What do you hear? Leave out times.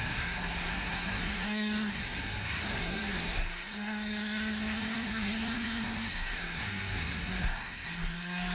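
Race car engine heard from inside the cockpit, running hard under load with its pitch climbing slowly along the straights.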